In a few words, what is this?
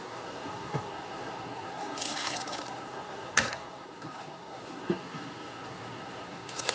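pouring water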